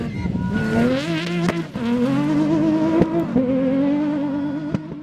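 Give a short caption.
Rally cars driven flat out on a loose dirt stage, engines revving up and down through gear changes as they slide past. The sound comes as five separate passes, each cut off abruptly.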